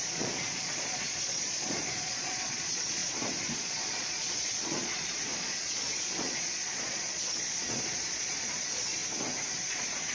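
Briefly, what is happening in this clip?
Blister packing machine running.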